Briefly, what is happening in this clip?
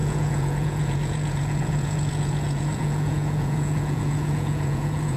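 Rice combine harvester's engine running steadily, a deep hum with a thin, high-pitched whine over it.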